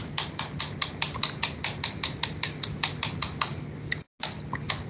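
Computer keyboard keys tapped in a fast, even rhythm, about five strokes a second, with a brief pause about four seconds in.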